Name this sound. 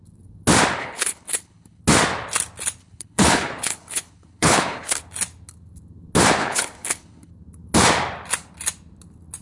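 shotgun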